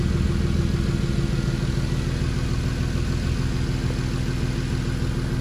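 Infiniti G37's 3.7-litre V6 idling steadily under the open hood, an even low hum with no change in speed.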